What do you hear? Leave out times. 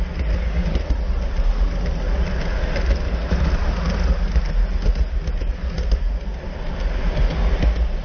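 G-scale model train running along its track, heard from a camera riding on the train: a steady rolling rumble of wheels on the rails.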